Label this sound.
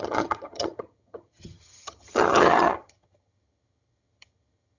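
paper pages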